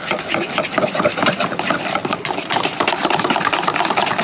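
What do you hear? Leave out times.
A wire whisk beating thick batter in a stainless steel mixing bowl.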